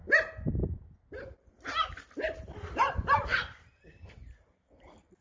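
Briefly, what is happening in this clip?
Dog barking.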